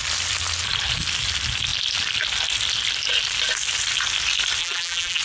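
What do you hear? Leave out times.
Ribeye steak sizzling hard in butter in a cast iron skillet over a campfire, with sharp clicks of a metal spatula and fork against the pan.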